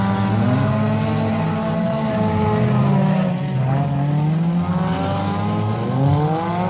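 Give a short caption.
Several figure-8 race cars' engines revving hard, their overlapping notes repeatedly climbing and dropping in pitch as the cars accelerate and back off around the track.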